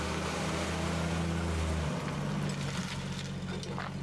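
1965 Ford Falcon driving past with its engine running. About one and a half seconds in, the deep low hum drops away and a higher, steady engine note takes over as the car pulls away.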